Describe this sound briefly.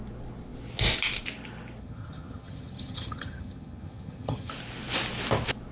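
Small clicks and rattles of copper crimp lugs, heat-shrink tubing and a wire stripper being handled on a tabletop.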